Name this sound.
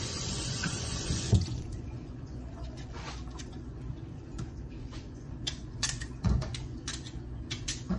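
kitchen knife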